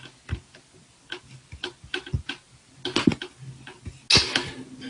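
A few faint, irregularly spaced clicks, with a sharper click about three seconds in and a louder knock about a second later.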